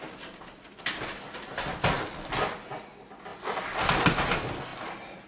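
Corsair 780T PC case being handled and turned around: a string of irregular scrapes, knocks and rubbing noises, loudest around the middle and near 3.5 to 4.5 seconds in.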